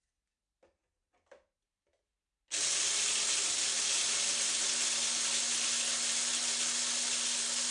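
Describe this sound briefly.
Electric coffee grinder grinding beans: a few light clicks.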